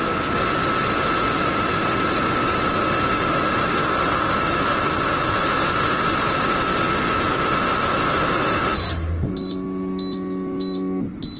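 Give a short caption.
xTool S1 40 W laser cutter running.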